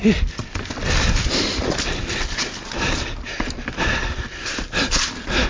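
Full-suspension mountain bike rolling down a rocky trail: tyres crunching over rock slabs and dirt, with frequent sharp knocks and rattles from the bike as it hits the bumps.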